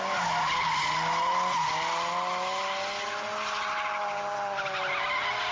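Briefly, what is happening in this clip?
Drift cars sliding through corners, their engines revving up and down in sweeps while the rear tyres squeal and scrub on the tarmac. The sound switches abruptly a few times from one car to another.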